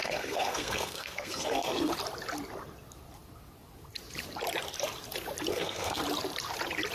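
Kayak paddle strokes in shallow water: splashing and dripping from the blades. There is a pause of about a second and a half near the middle, ending with a sharp click.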